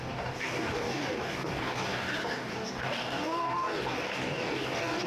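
Water splashing and sloshing in a plastic washbasin as a toddler sitting in it moves her hands through it. A short rising call sounds about three and a half seconds in.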